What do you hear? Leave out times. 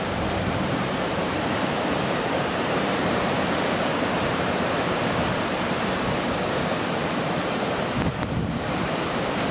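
Caribbean Sea waves breaking on a rocky shore.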